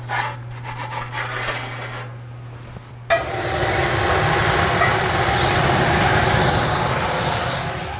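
A wooden transfer peel rubbing and scraping as baguettes are slid off it into the oven, then, about two and a half seconds in, a sudden loud hiss as water is poured into a hot pan in the oven to make steam for the bake, fading slowly.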